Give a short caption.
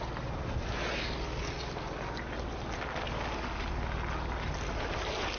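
Ford Bronco's 2.7-litre twin-turbo EcoBoost V6 running at low speed as it crawls over a rocky trail.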